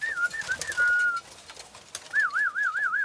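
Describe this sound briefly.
A person whistling a warbling call to coax pigeons.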